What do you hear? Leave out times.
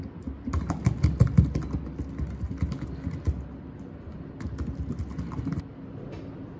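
Whisk beating egg in a bowl.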